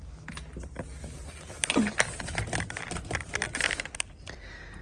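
Rustling and light clicks of hands shifting fabric cushions and old paper magazines, busiest in the middle couple of seconds.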